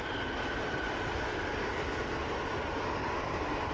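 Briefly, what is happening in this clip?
Boeing 737-800 airliner landing, its CFM56-7B jet engines running throughout.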